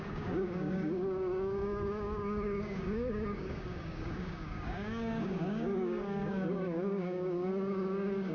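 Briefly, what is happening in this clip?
Small single-cylinder two-stroke engine of a Jawa 50 moped, run hard at high revs.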